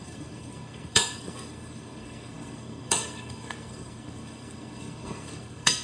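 A spoon stirring potato salad in a glass baking dish, knocking against the dish three times about two seconds apart.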